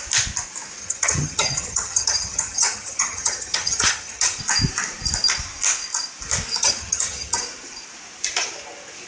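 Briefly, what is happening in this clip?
Cat's claws scratching the corrugated cardboard pad of a Catit Play 'n Scratch toy in quick, repeated scratchy strokes, with a few dull thumps among them.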